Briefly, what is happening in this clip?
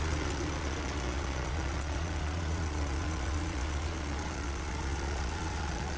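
Car engine idling steadily, close by, with a low, even hum.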